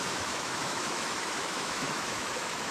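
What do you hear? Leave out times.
Rushing river water: the steady, even wash of the fast-flowing upper Jordan River.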